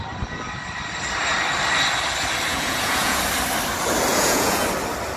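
Airbus A340-300's four CFM56 jet engines passing low overhead on final approach to land: a rush of jet noise that swells about a second in, stays loud through the pass, and fades near the end.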